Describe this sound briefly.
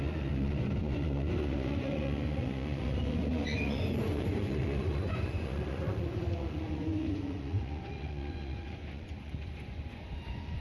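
A JR Central 211 series electric train, eight cars long, arriving and braking to a stop. It rolls in louder and louder.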